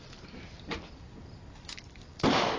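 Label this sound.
gunshot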